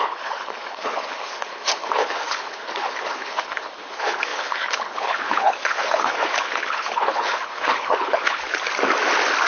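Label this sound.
creek water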